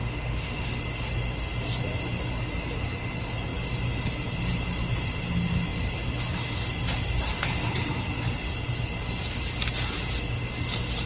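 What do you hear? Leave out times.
A faint evening chorus of crickets and other insects: several steady high trills with one rapidly pulsing chirp above them, over a low steady rumble.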